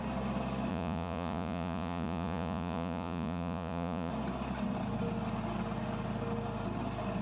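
Drill press running steadily while its twist drill bit bores into a pine board.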